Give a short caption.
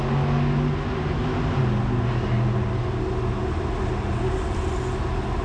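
A vehicle engine running.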